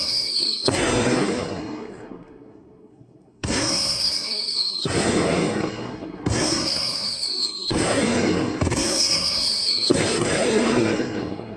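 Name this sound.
fireworks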